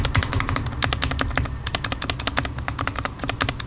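Anne Pro 2 mechanical keyboard, a stabilized key on its right side pressed over and over, giving fast, muted clicks several times a second. The stabilizers are untuned and there might be a little ticking.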